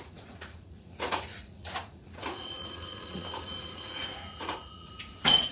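Desk telephone ringing once, a steady high ring lasting about two seconds, among a few light knocks; a sharp, loud knock comes near the end.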